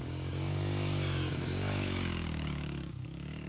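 Motorcycle engine running, its pitch rising and falling a little as the throttle changes, loudest midway.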